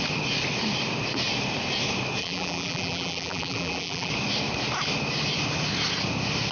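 A chorus of night insects, crickets, chirping steadily with a fast pulsing rhythm, with a few faint clicks scattered through.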